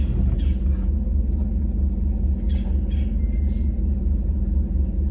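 Steady low drone of a car's cabin with the engine running, with a few faint paper rustles and pen scratches from filling out flyers.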